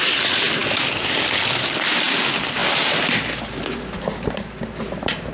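Footsteps pushing through undergrowth, with rustling and crackling of brush and sharp snaps of twigs; the rustling dies down in the last couple of seconds, leaving a few scattered snaps.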